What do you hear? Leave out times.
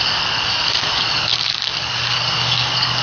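A Canada lynx chewing and mouthing a plush toy in grass.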